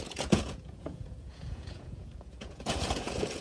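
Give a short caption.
Clear plastic bags of foam beads crinkling and rustling as they are handled and rummaged through.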